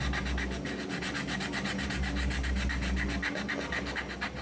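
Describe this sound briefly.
Colored pencil scratching on paper in quick repeated strokes while a drawing is filled in.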